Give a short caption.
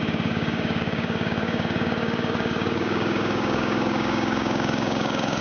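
The small petrol engine of a 7¼-inch gauge miniature locomotive runs flat out at full power, labouring to haul a heavy freight train of full-size-built wagons.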